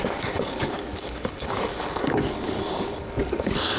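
Handling noise of papers, plastic packaging and small items being put back into a foam-lined plastic gun case: light rustling and crinkling with scattered soft clicks and taps.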